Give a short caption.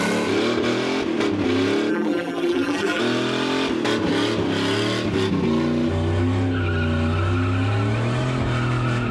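Jeep DJ5 postal truck's swapped-in Dodge 318 V8 revving hard through a burnout and donuts, its pitch rising and falling again and again, with the tires squealing on the asphalt.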